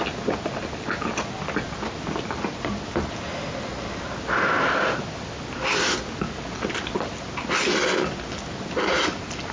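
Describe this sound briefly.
Close-up eating sounds.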